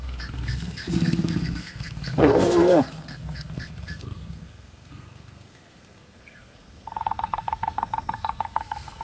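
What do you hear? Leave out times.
Lions growling low.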